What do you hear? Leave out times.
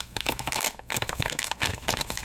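Plastic snack packet crinkling as it is squeezed and rubbed between the fingers, a dense crackle.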